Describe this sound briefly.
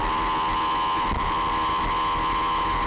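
Peugeot Jetforce Compressor supercharged scooter engine running at a steady high pitch while riding.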